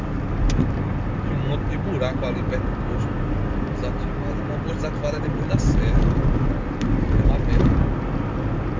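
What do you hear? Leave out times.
Car driving on a highway, heard from inside the cabin: a steady low rumble of engine and road noise.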